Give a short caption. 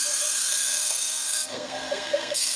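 Homemade angle grinder's small motor running with a high whine while a steel pin is held against the edge of its spinning disc, rubbing and grinding.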